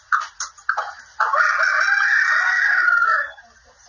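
A rooster crowing once, a loud drawn-out call of about two seconds starting about one and a half seconds in.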